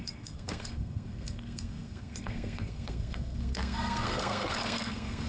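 Light spinning reel giving irregular sharp ticks as a hooked fish is played on light tackle, over a steady low rumble.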